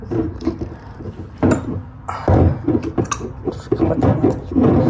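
Glass syrup bottle being handled: a few short knocks and clunks, the loudest about two and a half seconds in.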